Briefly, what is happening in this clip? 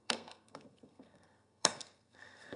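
Cutting pliers snipping protruding steel brad nails flush with a thin wooden lid: a series of about six sharp, separate snaps, irregularly spaced.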